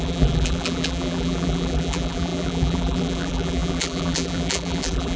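Scattered sharp clicks, then four louder ones in quick succession about four seconds in, over a steady low rumble.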